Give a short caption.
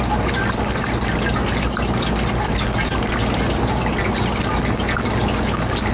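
Pump-driven garden bird-bath fountain: water trickling steadily into the basin.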